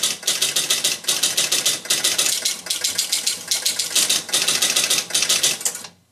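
1976 Gottlieb Target Alpha electromechanical pinball machine running its game-reset cycle: a rapid clatter of relays and score reels stepping back to zero, cutting off suddenly about five and a half seconds in.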